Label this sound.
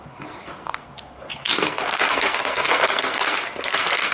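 crisp packet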